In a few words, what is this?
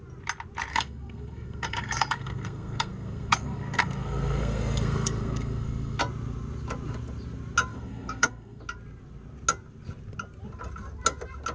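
ratchet wrench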